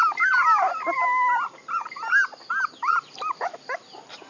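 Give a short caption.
Young puppies whining and whimpering: many short, high, arching cries in quick runs, broken by brief lulls.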